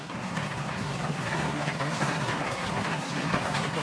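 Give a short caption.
Steady hiss with scattered faint ticks.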